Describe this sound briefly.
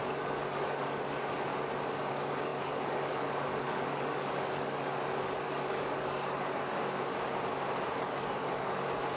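Interior running noise of a Suzuki Every kei van with the Auto Gear Shift transmission, heard from the cargo area while cruising at steady speed. A heavy, steady drone from the engine and drivetrain mixes with tyre noise on the wet road, with no gear change.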